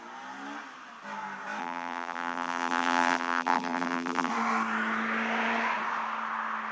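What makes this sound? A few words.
car engine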